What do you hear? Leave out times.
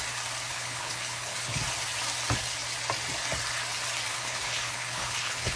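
Pork and long beans sizzling in a frying pan, just after dark soy sauce is poured in, with a wooden spatula knocking and scraping against the pan as they are stirred.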